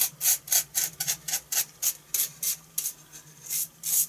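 The bottle's brush applicator scrubs Copydex latex contact adhesive onto a foam wing panel in quick back-and-forth strokes, about three or four scratchy strokes a second, with a short pause a little after the middle.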